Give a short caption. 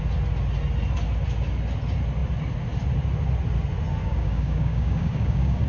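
Cabin noise inside a MAN ND323F bus under way: a deep, steady engine-and-road drone.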